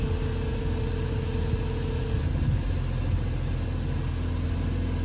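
Jeep JK's engine running near idle and turning a belt-driven onboard air compressor converted from a Jeep Liberty's AC compressor, a steady hum as it pumps a tire up through an inflator hose toward 25 PSI.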